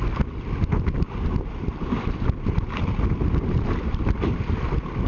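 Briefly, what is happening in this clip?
Sailing dinghy under way at speed: strong wind buffeting the deck-mounted camera's microphone in a steady low rumble, mixed with the rush of water and spray along the hull.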